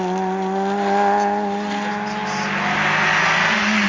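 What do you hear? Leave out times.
Rally car engines at high revs on a hillclimb, passing one after another.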